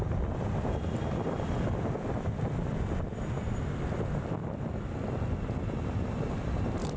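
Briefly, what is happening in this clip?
Steady wind rush on the microphone from riding a moving motorcycle, with the motorcycle's engine and road noise beneath it.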